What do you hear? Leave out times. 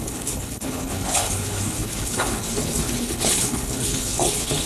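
Diced sausage and bacon frying in a hot, lightly oiled pot.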